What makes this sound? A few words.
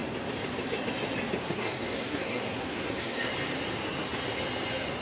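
freight train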